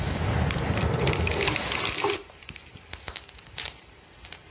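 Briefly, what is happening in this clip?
Controlled detonation of a roadside bomb (IED) by bomb-disposal experts.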